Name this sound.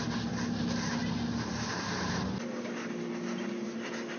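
gas torch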